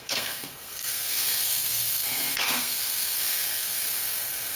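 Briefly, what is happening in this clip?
Crushed malted grain pouring in a steady hiss from a plastic bucket into a cooler mash tun.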